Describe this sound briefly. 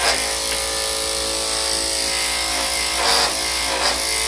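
Electric dog grooming clippers with a #7 blade running steadily, a constant motor buzz.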